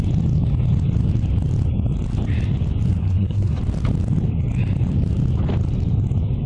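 A fishing boat's engine running with a steady low rumble.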